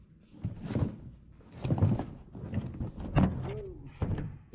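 A large cardboard parts box being handled and shifted: a series of knocks and sliding scrapes about a second apart.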